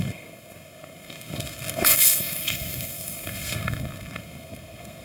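A golf club striking a ball in a pitch shot played off pine straw: one sharp crack about two seconds in, the loudest sound, with a brief swish just after it.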